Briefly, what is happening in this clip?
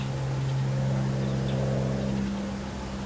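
Songbirds singing in short chirping phrases at intervals, with a few fast high trills, over a steady low hum that swells and fades.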